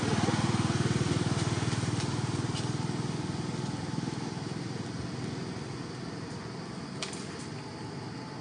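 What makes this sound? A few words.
vehicle engine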